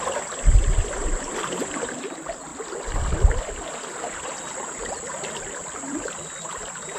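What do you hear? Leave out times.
Fast-flowing river water rushing steadily.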